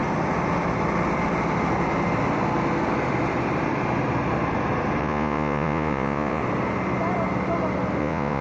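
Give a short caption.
Tractor diesel engines running under load as they haul a loaded trailer through deep mud, a loud steady drone.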